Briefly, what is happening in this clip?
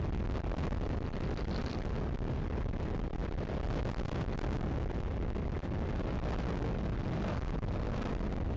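Scooter engines running at road speed, heard under heavy wind noise on the microphone. The sound is loud and steady.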